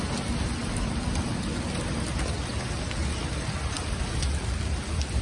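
Steady rain falling, with a few scattered drop ticks and a continuous low rumble underneath.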